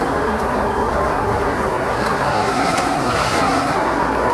The Drive Moor Crescent Little Moor Highbury Mildmay Road Brentwood Avenue Tankerville Terrace
Cordons espaliers and pleaches
an orchard of pruning
a blue tit flies through
Neatened trees
against the fence
the tumble of water tank compost bin and bug hotels
Gavin May Queen Howgate Wonder
Ouillin’s Gage
Vranja Quince